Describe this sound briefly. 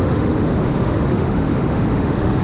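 Fountain 47 powerboat with triple Mercury 1350 engines running at speed: a loud, steady rush of wind and water with a deep engine drone underneath, unchanging throughout.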